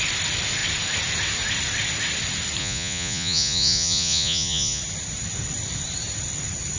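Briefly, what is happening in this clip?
Summer outdoor ambience: a steady high-pitched insect drone, with a bird calling several times in short groups of descending notes.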